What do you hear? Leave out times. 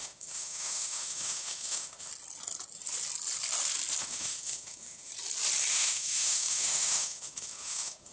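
Pandan leaves rustling and crinkling as plastic-gloved hands handle and shift them on a plastic cutting board.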